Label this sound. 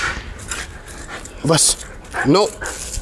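dog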